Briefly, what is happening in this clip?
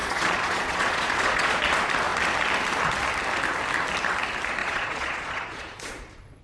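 Audience applauding.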